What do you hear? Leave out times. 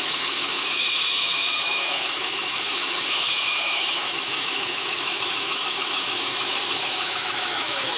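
Ingco bench bandsaw running loud and steady while small wood blocks are cut. The noise carries the loud sound of the blade-guide roller bearings that the owner put on in his modification.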